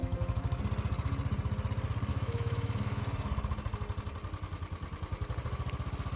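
Motorbike engine running under way, heard from on the bike, a fast low pulsing that eases slightly about four to five seconds in.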